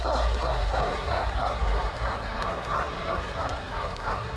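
Electric model steam train running on its track: a steady rhythmic chuffing, about three puffs a second, over a low rumble of wheels and motor, slowly fading as the locomotive draws away.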